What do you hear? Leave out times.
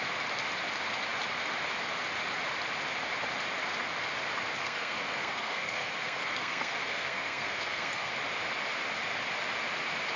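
Heavy tropical rain pouring down steadily, an even, unbroken hiss of rain on the ground and the standing floodwater.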